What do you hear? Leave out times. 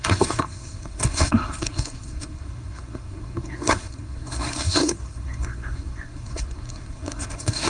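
Washi tape being pulled off the roll, torn and pressed down onto paper planner pages, with paper rustling and scattered sharp taps and clicks of tape and ruler handling on the desk.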